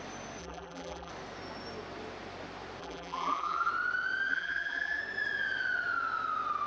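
London Fire Brigade fire engine's siren switching on about halfway through, over steady street traffic noise: a slow wail that rises for about two seconds and then falls slowly. It is the sign of an appliance setting off on an emergency call.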